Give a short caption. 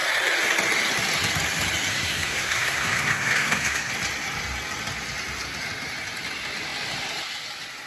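HO scale Gordon model locomotive running around the track: a steady whir of its small electric motor with rattling and light clicks of the wheels on the rails.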